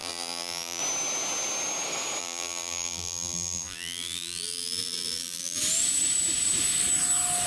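Electric ducted fan of a 3D-printed RC Harrier jet model running up on grass: a loud rush of air under a high whine that rises and settles. About three and a half seconds in it dips briefly, then spools up again to a higher whine and holds, easing off a little near the end.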